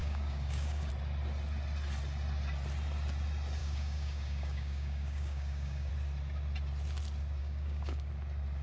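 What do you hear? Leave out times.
Distant tractor's diesel engine running steadily under load as it pulls a seed drill across the field, heard as an even low drone.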